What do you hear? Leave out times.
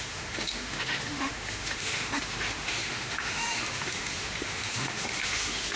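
A few short, high, squeaky macaque calls, one arching up and down late on, over a steady low hum and scattered small ticks.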